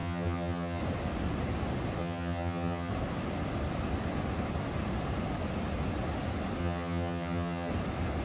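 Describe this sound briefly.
Waterfall running: a steady, unbroken rush of falling water.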